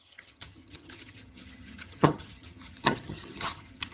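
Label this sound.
plastic wrap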